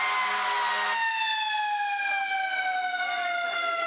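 Fire engine siren winding down in one long, slowly falling tone, with a loud air-horn blast over it that cuts off about a second in.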